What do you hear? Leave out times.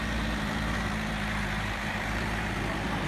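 Yanmar tractor's diesel engine running steadily under load while its rear rotary tiller churns wet soil.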